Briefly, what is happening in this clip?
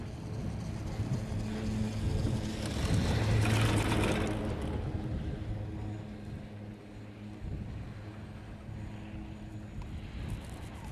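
Wind buffeting the microphone during a chairlift ride, a gusty low rumble throughout.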